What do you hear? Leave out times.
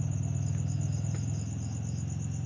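Insects trilling: one high, rapidly pulsing trill runs on without a break.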